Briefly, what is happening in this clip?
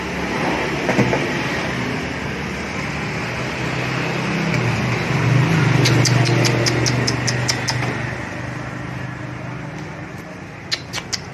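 Steady traffic noise with a motor vehicle passing.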